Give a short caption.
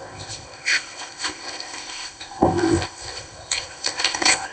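Crockery and a spoon handled on a table.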